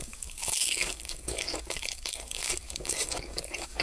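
A crunchy bite into an iceberg-lettuce-wrapped burger about a second in, then steady chewing with crisp lettuce crunches.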